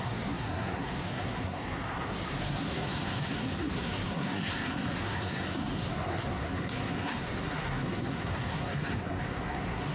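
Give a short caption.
Kasu laser cutting machine running.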